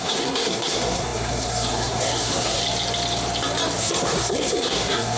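Water running steadily, with a low machine hum that starts about half a second in.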